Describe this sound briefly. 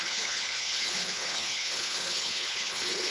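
Stick (shielded metal arc) welding arc on steel plate, giving a steady hissing crackle as the electrode burns.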